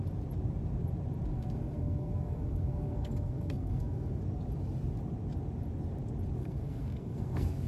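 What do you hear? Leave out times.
A car driving along a street, heard from inside the cabin: a steady low rumble of engine and road noise.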